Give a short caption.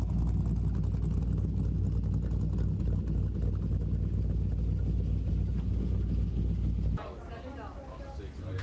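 Pickup truck engine idling with a loud, deep, steady rumble.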